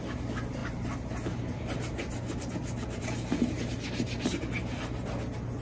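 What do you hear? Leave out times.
A cloth wrapped around the fingers rubbing in repeated faint strokes over the leather of a Red Wing Iron Ranger 8111 boot, with a steady low hum beneath.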